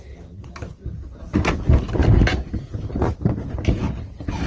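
Handling noise of a rod being worked into a hole in an RC glider wing: light knocks, taps and rustling, starting about one and a half seconds in, with the loudest knock a little past two seconds in.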